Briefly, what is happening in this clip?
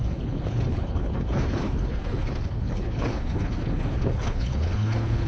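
Jeep Comanche Ultra4 race truck's engine pulling away from a standstill.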